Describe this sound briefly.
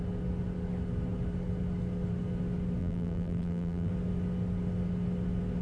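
Jet airliner cabin noise in flight: the steady drone of the engines and rushing air, with a constant low hum.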